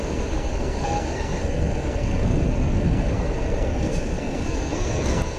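Motorcycle under way at road speed: a steady rush of wind on the microphone mixed with engine and road noise.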